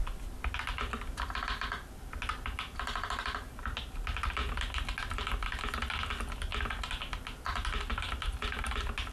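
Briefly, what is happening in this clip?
Typing on a modified GK61 60% mechanical keyboard with lubed switches, switch films, Cherry plate-mount stabilizers and GMK keycaps: a steady stream of key clacks.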